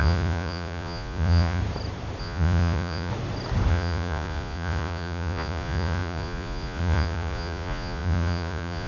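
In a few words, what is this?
cricket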